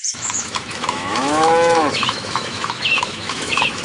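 A cow moos once, about a second in: one call that rises and falls in pitch over about a second. Short high chirps and a steady patter of light clicks run underneath.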